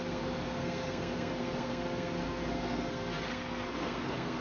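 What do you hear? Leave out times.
315-ton hydraulic press running: the hydraulic power unit gives a steady hum and whine over a hiss, changing in tone a few times.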